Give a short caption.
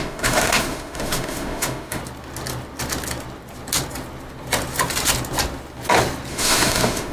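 A cardboard trading-card hobby box being handled and its foil-wrapped packs taken out and set down on the table: scattered light taps, clicks and rustles.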